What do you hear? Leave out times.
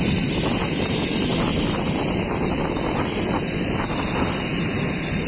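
Zipline trolley pulleys running along the steel cable as a rider slides down: a steady, loud whirring rush.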